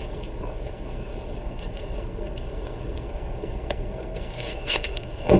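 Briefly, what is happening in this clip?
Soft plastic rustling and scraping as a trading card is slid into a penny sleeve and clear plastic holder, with light handling clicks throughout.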